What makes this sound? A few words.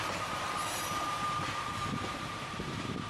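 diesel train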